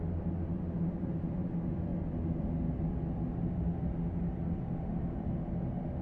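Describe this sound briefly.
Steady low rumbling drone of a dark ambient horror soundtrack, unchanging throughout.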